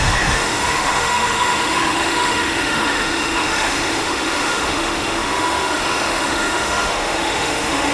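A power tool running steadily against the truck body's metal, loud and continuous, with a steady hum underneath that firms up about half a second in.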